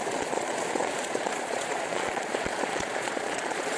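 A large audience applauding: dense, steady clapping of many hands.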